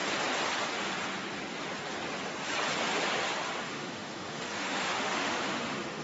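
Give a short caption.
Sea surf: waves washing in.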